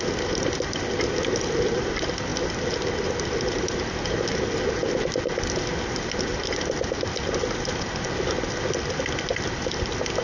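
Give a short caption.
Underwater reef ambience: a constant crackle of faint clicks, typical of snapping shrimp, over a steady low hiss.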